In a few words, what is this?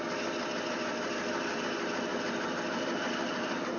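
band saw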